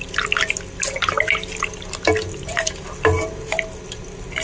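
Silicone spatula stirring a thick milk mixture in a steel pot: irregular wet squelches and light clicks.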